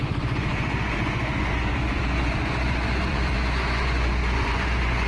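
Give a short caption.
Hino Ranger FM 260 JD dump truck's six-cylinder diesel engine running at low speed as the truck passes close by, a steady low throb that grows a little louder.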